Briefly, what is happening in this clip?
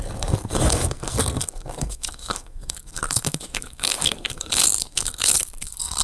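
Close-up crunching and chewing of crisp cassava chips: sharp cracking bites in clusters.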